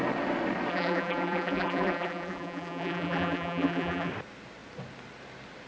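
Submarine periscope hoist motor running as the periscope is lowered: a steady mechanical hum with hiss that cuts off abruptly about four seconds in.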